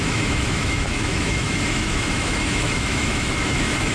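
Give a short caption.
Cabin noise of a Boeing 777 on its landing roll: the jet engines and rushing air make a steady, loud rumble, with a thin high whine held throughout.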